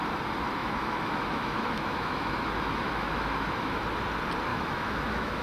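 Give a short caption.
Steady, unchanging vehicle noise: a constant rumble and hiss with no distinct events.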